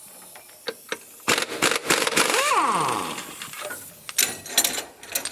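Cordless impact wrench hammering on the reverse-threaded nut of a Kawasaki Mule's CVT driven pulley, a loud rattling burst whose motor whine falls in pitch as the trigger is released. A few sharp clicks follow near the end.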